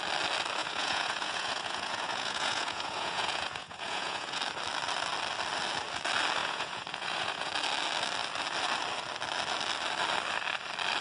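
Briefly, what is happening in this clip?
Crackling fireworks: a dense, continuous crackle from bursts of glittering sparks.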